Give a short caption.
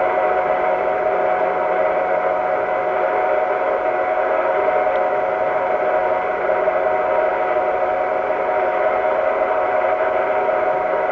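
Film projector running: a steady mechanical whir with a constant hum that doesn't change.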